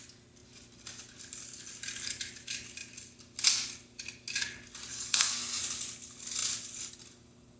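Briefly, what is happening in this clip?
Hand tools and metal bicycle parts clinking and rattling in scattered clicks and short clusters.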